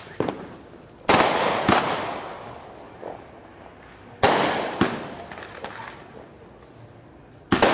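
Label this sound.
fireworks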